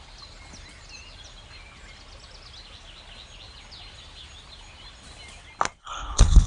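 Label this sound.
forest ambience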